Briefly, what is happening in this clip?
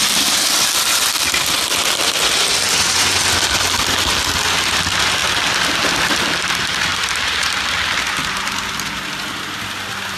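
Hornby OO-gauge model steam locomotive running on the layout's track.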